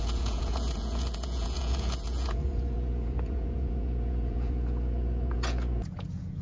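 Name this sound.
welding arc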